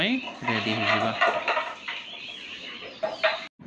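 Domestic chickens clucking, with a man's voice briefly in the first second. The sound cuts off suddenly just before the end.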